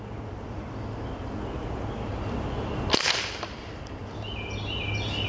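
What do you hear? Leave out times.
Umarex Ruger 10/22 CO2 pellet rifle.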